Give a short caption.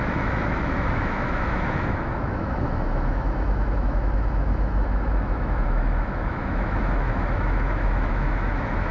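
A car driving slowly, heard from inside the cabin: steady engine and road noise.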